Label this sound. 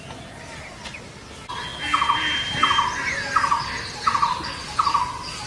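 bird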